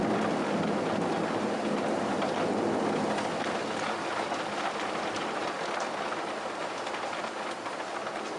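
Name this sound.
thunderstorm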